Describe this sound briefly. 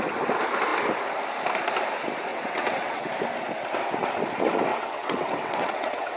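Ride-on 1-inch-scale miniature railway train rolling along its track: a steady rolling rumble of small wheels on the rails, with scattered clicks and knocks over the rail joints.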